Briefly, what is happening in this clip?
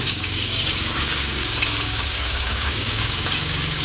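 Slices of beef loaf sizzling in hot oil in a frying pan, a steady hiss.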